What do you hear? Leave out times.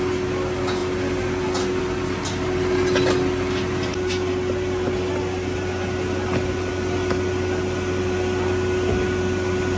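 Steady mechanical hum of foundry machinery with a constant pitched tone, broken by a few light clinks and knocks of metal scattered through it.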